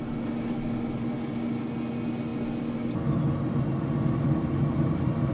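Pit Boss pellet grill starting up: a click as it is switched on, then its fan and auger motor spin up to a steady mechanical hum. The tone shifts about three seconds in, and a few faint ticks sound over it.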